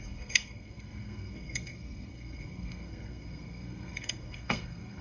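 Small clicks and taps from fingers handling a diecast model car, the sharpest about half a second in and again near the end, over a low steady hum.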